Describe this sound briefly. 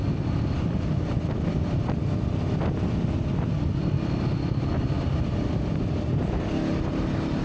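A motorcycle under way on the road: a steady engine note mixed with wind rushing over the microphone.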